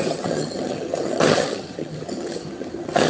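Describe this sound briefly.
Boxing gloves punching a hanging heavy bag: about nine sharp smacks in irregular clusters, each with a short echo.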